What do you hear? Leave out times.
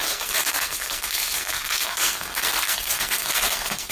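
Clear plastic packaging crinkling and crackling as it is handled and opened to free a metal medallion.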